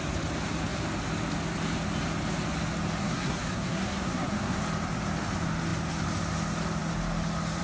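John Deere combine harvester running close by while cutting soybeans: its engine and threshing machinery give a steady drone with a low hum that holds one even level.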